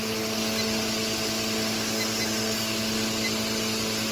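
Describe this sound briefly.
Antique Century 16-inch electric fan running: a steady, kind of loud motor hum made of several even tones, over a rush of air from its brass blades.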